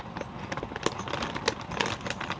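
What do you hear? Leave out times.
Plastic Takis chip bag crinkling in three bouts as a hand rummages in it for chips, with a crackle of short clicks.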